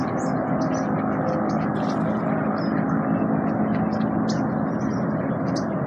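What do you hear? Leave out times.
Birds chirping, many short high chirps scattered throughout, over a steady low background rumble.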